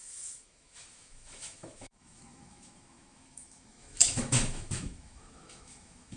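Small clicks and handling noises from a caulking gun laying sealant along ceiling panel joints, with a louder rustling burst about four seconds in.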